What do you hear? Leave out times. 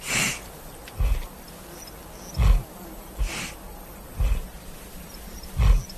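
A woodpecker tapping rapidly at tree bark.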